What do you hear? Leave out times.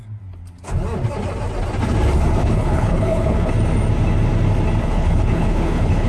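Peterbilt 579's Cummins diesel engine being started: a short spell of starter cranking.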